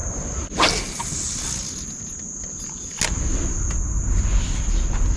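Insects in the riverside trees buzzing steadily at a high pitch, with a single sharp click about three seconds in.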